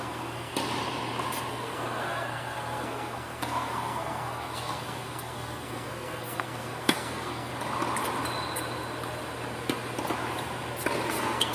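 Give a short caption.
Tennis balls struck by rackets and bouncing on a hard court during a rally, sharp irregular pocks echoing in a large hall, over a steady low hum of the hall's fans.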